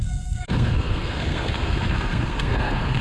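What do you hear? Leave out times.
Mountain bike riding packed snow, heard from a handlebar-mounted camera. Wind buffets the microphone over a steady low rumble of tyres and bike on the snow.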